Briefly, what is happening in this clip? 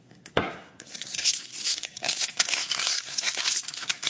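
Foil wrapper of a baseball card pack crinkling and tearing as it is opened.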